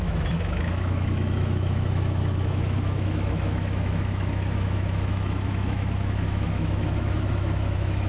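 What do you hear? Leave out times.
A UTB Universal 445 DT tractor's diesel engine running steadily under way, heard from inside the cab.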